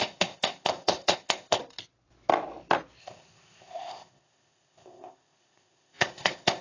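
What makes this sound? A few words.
hammer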